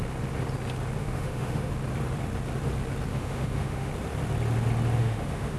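Car interior noise while driving: a steady low hum of engine and road, which swells for about a second around two-thirds of the way through.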